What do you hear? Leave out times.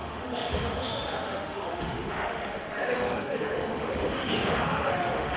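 Basketball game on an indoor wooden court: the ball bouncing on the floor, short high sneaker squeaks, and players and spectators calling out, all echoing in a large hall.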